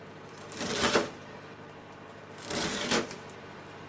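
Chef's knife mincing onion on a plastic cutting board: two short bursts of quick knife strikes through the onion onto the board, about a second in and again near three seconds.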